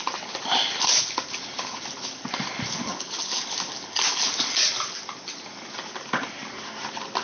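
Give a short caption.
Small cardboard trading-card boxes being handled and opened by hand: an irregular series of sharp taps and knocks, with faint rustling between them.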